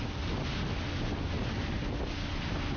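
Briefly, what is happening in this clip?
A motorboat under way: its engine running steadily under wind buffeting the microphone and water rushing and splashing along the hull.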